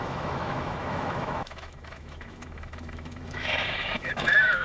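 Two-way radio receiver hiss in a moving vehicle's cabin that cuts off suddenly about one and a half seconds in, as the squelch closes. Then the low steady drone of the engine and road, and near the end another short burst of radio audio as a transmission comes in.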